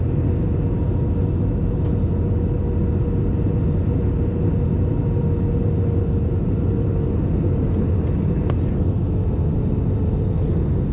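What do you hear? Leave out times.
Steady cabin noise of a jet airliner in flight: a low, even rushing of engines and airflow with a faint steady hum over it.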